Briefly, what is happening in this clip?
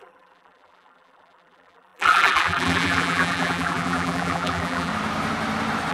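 2002 Honda Interceptor 800 V4 engine with an aftermarket Staintune exhaust. There are a few clicks at the controls.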